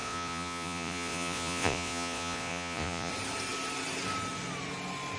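A stick vacuum cleaner running steadily with a high motor whine, with one sharp click about one and a half seconds in; near the end the whine drops slightly in pitch.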